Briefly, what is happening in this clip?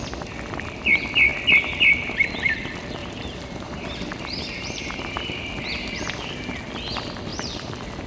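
A steady trickle of water runs from a thin plastic tube onto wet dirt.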